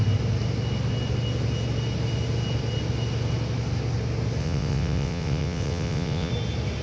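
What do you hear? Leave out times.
Interior of a New Flyer Xcelsior XD40 diesel transit bus standing still with its engine idling: a steady low hum.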